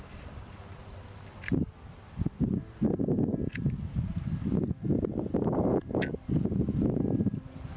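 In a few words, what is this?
wind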